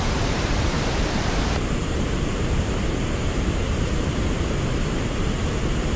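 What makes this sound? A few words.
pink noise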